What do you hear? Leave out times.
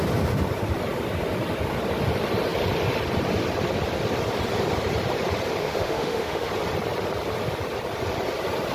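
Sea surf breaking and washing up the sand at the water's edge, a steady rush, with wind buffeting the microphone.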